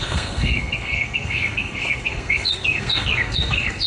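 A songbird calling: a quick run of short chattering notes, then a series of repeated down-slurred whistles, two or three a second, starting near the end.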